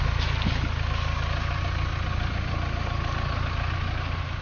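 Mahindra Thar's engine running steadily, a low rumble.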